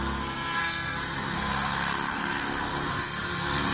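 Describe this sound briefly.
Radio-controlled SAB helicopter flying 3D aerobatics: a steady rotor and motor whine that swells and falls as it manoeuvres.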